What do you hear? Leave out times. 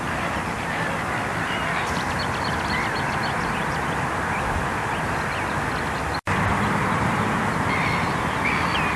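Wind blowing on the microphone.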